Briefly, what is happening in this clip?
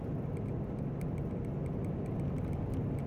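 Dump truck's diesel engine and tyres droning steadily while cruising, heard from inside the cab.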